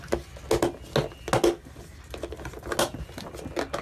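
Plastic storage case of mini ink pads being handled, its lid and clasps clicking and knocking: a run of sharp clicks in the first two seconds and another about three seconds in.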